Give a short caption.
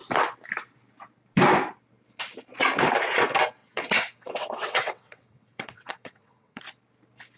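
Plastic wrapping crinkling and tearing as a sealed box of hockey cards is opened, mixed with clicks and taps of the box and card holder being handled. The noises come in short irregular bursts.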